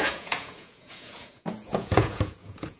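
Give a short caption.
Rustling and handling noise as clear plastic bags of spare parts are moved about, in irregular bursts, with scattered clicks and knocks.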